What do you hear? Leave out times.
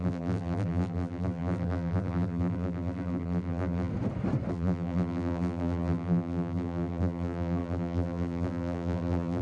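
Jaw crusher crushing stone: a steady rumble with a dense, continuous clatter of rock cracking and rattling in the jaws.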